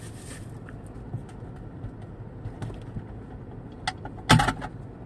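Plastic sensor cover on a Toyota C-HR's windshield being pulled off its mount by hand: a small click about four seconds in, then a loud sharp snap as its two retaining tabs let go.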